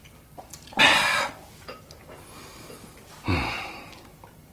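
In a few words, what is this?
sigh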